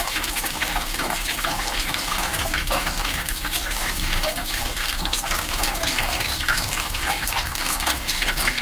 Florac, Rue du Four, fountain under the church / fontaine sous l'église
Florac, France, 12 July 2011